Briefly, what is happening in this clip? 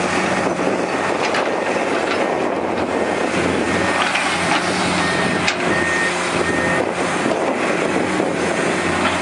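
Komatsu PC210 hydraulic excavator's diesel engine running steadily under load while it digs and lifts sand, with a few short knocks scattered through.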